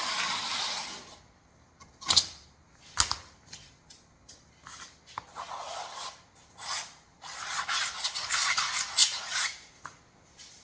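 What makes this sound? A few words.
paint scraping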